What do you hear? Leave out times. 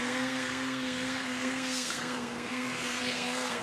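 Pro Stock turbo-diesel pulling tractor running flat out with a steady, high engine note.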